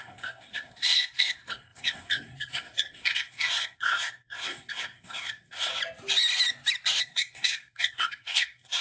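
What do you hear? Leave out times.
A pair of lutino cockatiels mating, giving a rapid string of short, squeaky chirps.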